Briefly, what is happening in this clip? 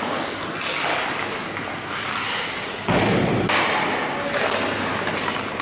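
Ice hockey skate blades scraping and hissing on the ice.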